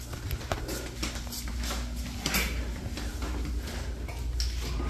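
Light footsteps and handling rustle from a person walking through rooms with a phone in hand: scattered soft taps and rustles over a faint low hum.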